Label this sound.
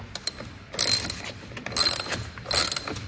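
ratchet wrench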